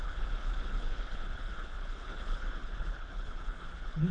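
River rapid whitewater rushing steadily past a raft, a continuous hiss of moving water. A short low voice sound near the end.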